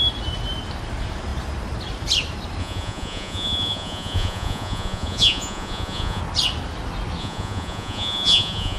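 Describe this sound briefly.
Small birds calling repeatedly.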